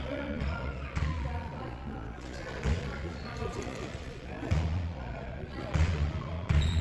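A basketball bouncing on a hardwood gym floor, about seven unevenly spaced bounces echoing in the large hall and loudest near the end, with voices in the background.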